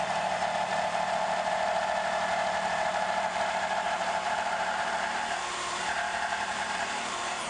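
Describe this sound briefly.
Bosch cordless jigsaw cutting through plywood.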